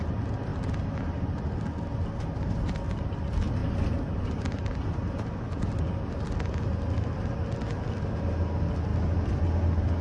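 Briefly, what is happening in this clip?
Cab of a 2020 Thomas C2 school bus under way.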